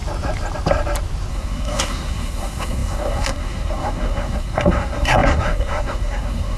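Fishing reels being cranked as lures are retrieved from a small boat, with short knocks and clicks of rods and gear against the boat, over a steady low rumble. The loudest are two knocks close together about four and a half seconds in.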